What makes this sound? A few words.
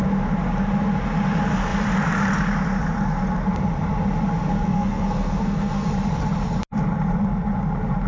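bicycle riding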